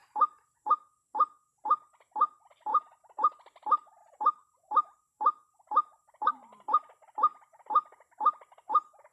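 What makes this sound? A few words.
waterhen call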